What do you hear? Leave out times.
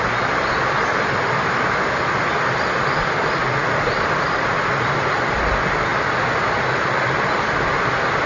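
Steady rush of running stream water, with a few faint, short high chirps now and then.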